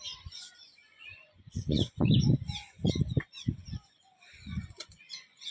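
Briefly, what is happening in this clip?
Many small birds chirping and calling in the surrounding trees, a dense overlapping chatter.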